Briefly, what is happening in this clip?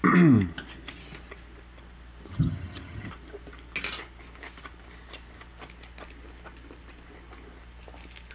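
A person chewing and biting into crispy fried birria tacos: scattered crunches and mouth sounds.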